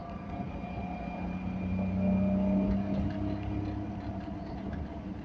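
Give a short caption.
Wartburg 311's three-cylinder two-stroke engine heard from inside the cabin while driving.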